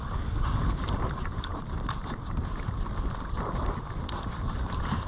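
A person running across grass: heavy wind rumble on the microphone, with footfalls and many small irregular clicks.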